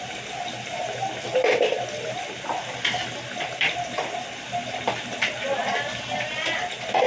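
Kitchen items being handled and set down: two sharp knocks, about one and a half seconds in and near the end, with a few lighter clicks over a steady hiss.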